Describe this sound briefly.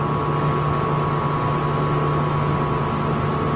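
Steady mechanical hum holding two high steady tones.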